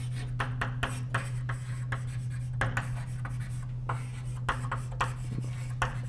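Writing on a board: a quick, irregular series of short taps and scrapes as the symbols are written out. A steady low electrical hum runs beneath.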